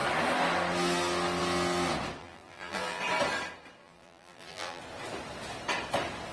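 Daewon Gigong Dw-40 automatic brick-forming machine working through a cycle. A loud, steady vibrating hum runs for about two and a half seconds while the mix is compacted in the mould, then stops. Knocks and clanks follow as the press head and mould move and lift off the formed bricks.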